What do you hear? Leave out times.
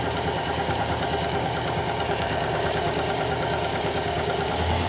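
SINGER CP6350M sewing machine stitching fabric, its motor whining over a rapid needle rhythm.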